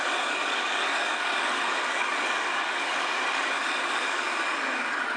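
Electric food processor running steadily, its blade whizzing basil, garlic, parmesan and pine nuts into pesto. The motor cuts off near the end.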